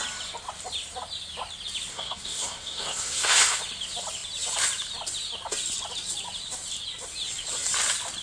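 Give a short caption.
Corn kernels popping and crackling in hot sand in a wok as a bundle of thin sticks stirs and scrapes them.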